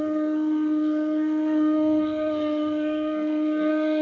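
One long, steady note held on a wind instrument, loud and unbroken, with fainter higher tones coming in about two seconds in.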